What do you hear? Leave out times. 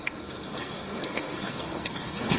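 Hand-work noises under a scooter during an oil change: scattered small clicks and scrapes.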